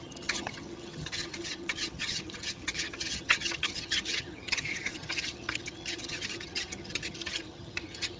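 Steel spoon stirring and scraping through grated mango and sugar in a stainless steel bowl, with irregular clicks of the spoon against the metal bowl.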